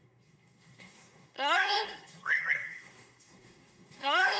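Amazon parrot calling twice, each time a rising, voice-like call followed by two quick upward whistles.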